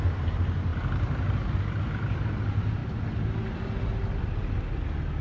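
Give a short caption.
Road traffic passing close by: engines rumbling steadily over tyre noise.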